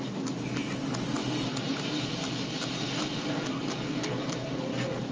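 Paper pages of a 6x6 scrapbook paper pad being turned one after another, giving faint, uneven clicks and snaps several times a second over a low steady hum.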